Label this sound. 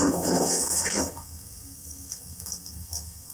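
dry fruits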